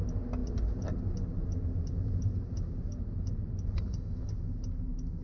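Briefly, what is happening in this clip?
Car driving, heard from inside the cabin: a steady low rumble of engine and road noise.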